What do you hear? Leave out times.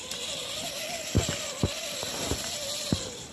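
HSP Climber 4WD RC crawler's electric motor and gears whining as it drives through wet snow.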